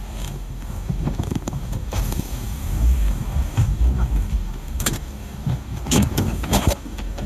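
A car's engine idling in a low, steady hum, under a string of clicks, knocks and rustles from a phone being handled, with one sharp knock loudest, about six and a half seconds in.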